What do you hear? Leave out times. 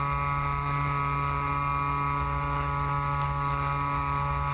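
The Carl Goldberg Electra sailplane's electric motor and propeller run with a steady drone.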